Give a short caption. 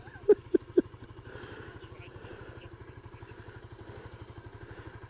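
A motorbike engine idling steadily.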